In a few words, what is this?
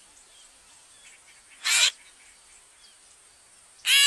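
bird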